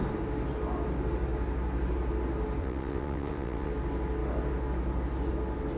the city, the country & me: april 19, 2011
19 April 2011, ~01:00